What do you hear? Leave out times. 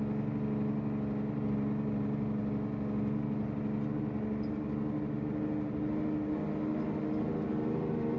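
Diesel engine of an International 9900ix truck heard from inside the cab while driving, a steady low drone that holds a nearly even pitch.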